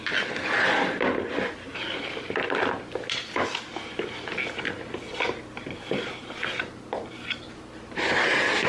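Diced cucumber being scraped and slid off a bamboo cutting board into a bowl: a run of light knocks and clatters against the wood, with scraping sounds about half a second in and again near the end.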